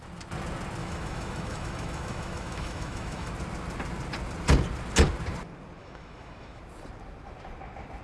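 A vehicle's engine running with a steady rumble, then two heavy thuds about half a second apart, a car door being shut. After the thuds the rumble drops to a quieter hum.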